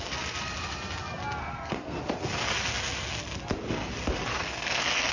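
Aerial fireworks shells bursting overhead: about five sharp bangs at uneven intervals.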